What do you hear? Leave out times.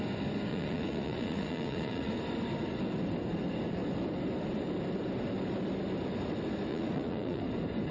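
Formula Sheane single-seater's engine at racing speed, heard from on board.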